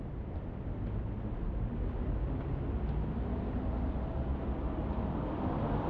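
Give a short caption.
City street traffic: a steady low hum of passing cars.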